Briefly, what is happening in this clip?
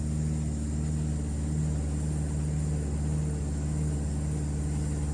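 A truck's diesel engine running steadily while driving, heard from inside the cab: an even low hum that holds the same pitch throughout.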